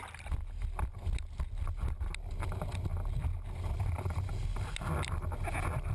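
Wind buffeting a camera microphone on a windsurf boom while the board planes fast. A steady low rumble is broken by frequent slaps and splashes of spray and chop, with a sharper splash about four and a half seconds in.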